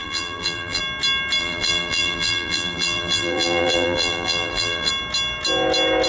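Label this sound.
train horn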